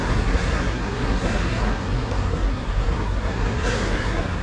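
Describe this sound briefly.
Steady street-side din with a low rumble, like road traffic.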